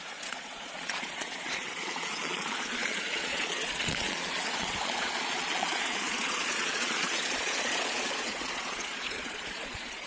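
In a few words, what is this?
stream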